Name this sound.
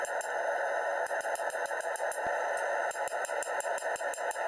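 hammer on anvil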